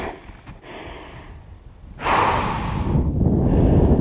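A woman's heavy, effortful breathing and huffs as she struggles to get up out of deep snow after a fall. The louder, longer rush of breath and rustling about two seconds in comes as she gets back onto her feet.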